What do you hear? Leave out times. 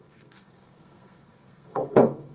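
Hands opening a small cardboard Potensic ATOM SE battery box and handling the drone battery.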